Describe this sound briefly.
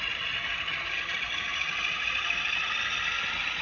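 Model freight cars rolling past on the track, their wheels clicking and rattling steadily over the rail joints.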